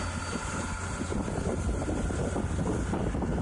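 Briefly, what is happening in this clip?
Parasail tow boat's engine running under way.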